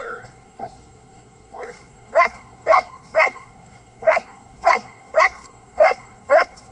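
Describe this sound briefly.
German Shepherd giving excited play barks at a stick.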